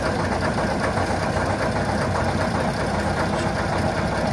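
The air-cooled Tatra six-cylinder diesel of an M53/59 Praga self-propelled anti-aircraft gun idling steadily while the vehicle stands.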